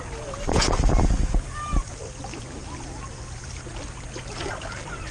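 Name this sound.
fishing cast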